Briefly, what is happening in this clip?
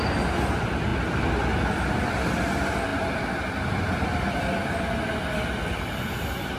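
Keiyo Line electric commuter train running along an underground platform, wheels rumbling on the rails with a faint motor whine, slowly growing quieter.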